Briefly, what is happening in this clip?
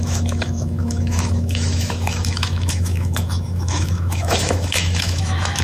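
A Maltese dog crunching and chewing hand-fed dry kibble, with scattered sharp crunches.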